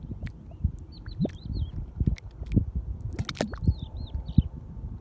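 Mud volcano's crater pool bubbling: gas pushing up through thick mud in a run of low glugs and plops, with a large mud bubble bursting in a wet splat about three and a half seconds in. A small bird chirps twice in short runs of quick rising notes.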